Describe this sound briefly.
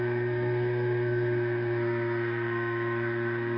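Radio-controlled model plane's motor and propeller running at a steady pitch.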